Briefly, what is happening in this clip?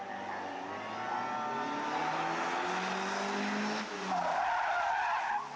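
Montego saloon driven hard through spins and slides: tyres screeching on the tarmac in several long bursts.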